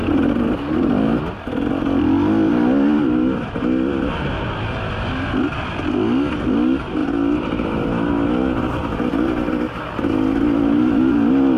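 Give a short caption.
300 cc two-stroke enduro motorcycle engine ridden on a dirt trail, revving up and falling back over and over as the throttle is worked, heard close up from a helmet camera.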